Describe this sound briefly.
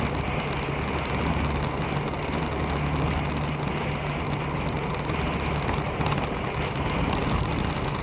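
A vehicle travelling along a street, with a steady low engine hum under road and wind noise on the microphone.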